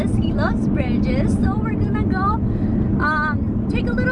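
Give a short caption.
A woman singing, her voice wavering with vibrato, over the steady low rumble of a car cabin on the move.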